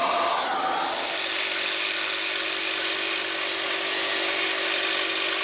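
Belt sander running steadily, grinding the rust off an iron ax head held against its belt.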